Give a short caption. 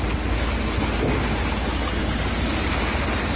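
Water and live fish gushing out of a discharge pipe into a concrete tank as a fish-transport truck is unloaded: a steady splashing rush with a low rumble underneath.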